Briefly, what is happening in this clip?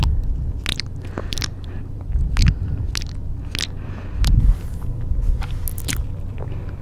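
Close-miked lip kisses pressed right against a handheld recorder's microphone.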